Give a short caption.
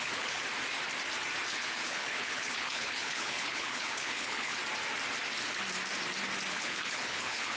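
Steady rain: an even hiss dotted with many sharp individual drop hits.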